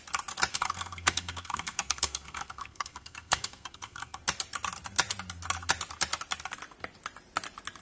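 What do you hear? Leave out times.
Fast, continuous typing on an Ajazz 870T mechanical keyboard with stock red linear switches.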